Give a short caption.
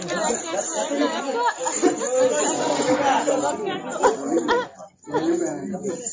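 Men talking, several voices back and forth.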